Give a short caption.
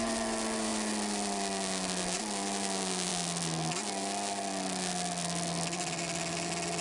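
Onboard sound of a 350cc classic racing motorcycle's engine under way, its note climbing with revs and dropping sharply at each gear change, several times over. Wind rush and short crackles from a damp microphone run under it.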